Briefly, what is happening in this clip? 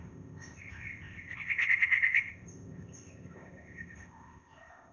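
Yellow-vented bulbul singing.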